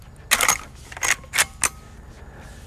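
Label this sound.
rifle action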